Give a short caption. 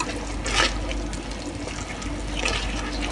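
Silicone spatula stirring a thin, simmering sauce in a frying pan.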